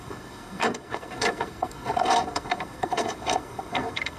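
Metal hood prop rod clanking and rattling against its clip and the radiator support as it is pushed down: one sharp knock a little under a second in, then a quick run of clicks and taps with a short metallic ring.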